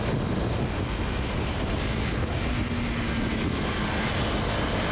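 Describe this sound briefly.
CFMOTO 250SR's single-cylinder engine pulling through traffic, its note stepping up and down with each gear change, over heavy wind rush on the microphone.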